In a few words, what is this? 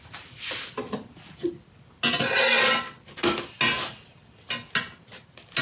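spatula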